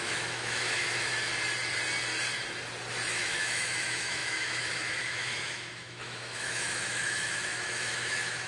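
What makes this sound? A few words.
welding arc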